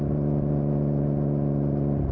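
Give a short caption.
A 2019 Yamaha MT-09's inline three-cylinder engine running through an Akrapovic carbon full-system exhaust with no dB killer. It holds steady revs.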